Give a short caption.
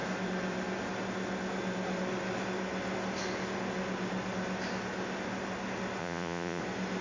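Brass-melting induction furnace running with a steady, loud hum made of several constant tones.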